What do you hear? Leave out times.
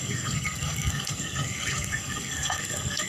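Spinning or baitcasting fishing reel cranked during a lure retrieve.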